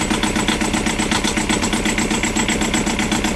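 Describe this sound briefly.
Small marine diesel engine idling with a steady rapid pulse, its wet exhaust spitting cooling water from the hull outlet. The engine is running on liquid drawn from a bucket to flush descaler out of its heat exchanger.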